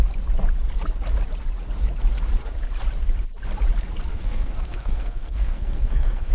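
Low, uneven rumble of wind and water around a fishing boat sitting on a river, with a few faint knocks; it grows louder near the end.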